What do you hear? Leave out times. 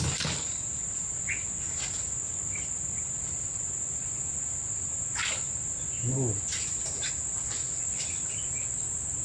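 Steady high-pitched insect drone.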